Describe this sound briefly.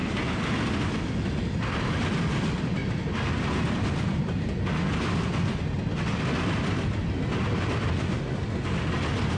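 Freight train of covered hopper cars rolling past close by.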